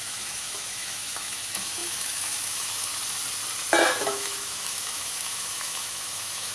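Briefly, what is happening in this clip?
Raw chicken pieces going into hot oil with sautéed onion, ginger and garlic in an enamelled pot and sizzling, the frying hiss growing steadily louder.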